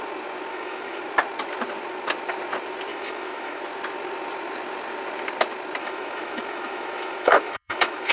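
Scattered light clicks and taps of parts being handled while a stripped-down moped is taken apart by hand, with one sharp knock about seven and a half seconds in and two smaller clicks after it.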